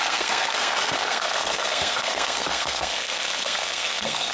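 Whole crickets dropped into hot oil in a wok, sizzling hard with crackles and pops as they fry. The sizzle is strongest just after they go in and eases a little toward the end.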